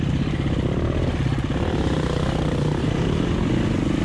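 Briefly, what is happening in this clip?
Enduro dirt bike engine running on a rough trail, its pitch rising and falling continuously with the throttle, heard close up from the rider's own bike.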